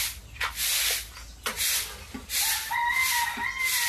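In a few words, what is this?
matchstick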